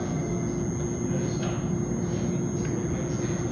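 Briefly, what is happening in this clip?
Metra Electric Highliner electric multiple-unit train standing at the platform, its onboard equipment running with a steady low hum, one constant mid tone and a faint high whine.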